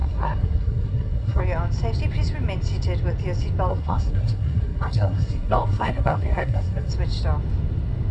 Aéroport de Bahreïn-Muharraq, Rd, Muharraq, Bahreïn - Barhain International Airport - Flight LH0636 form Frankfurt
Barhain International Airport - Flight LH0636 form Frankfurt
Ambiance dans l'avion à l'atterrissage.